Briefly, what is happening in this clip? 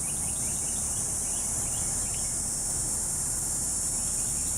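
Outdoor ambience: a steady high hiss and low hum.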